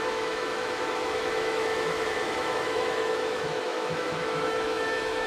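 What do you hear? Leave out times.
Bitmain Antminer S19j Pro Bitcoin ASIC miner's cooling fans running: a steady rush of air with a high whine.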